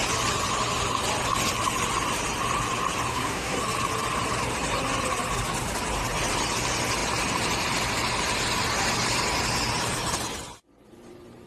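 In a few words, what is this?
water spray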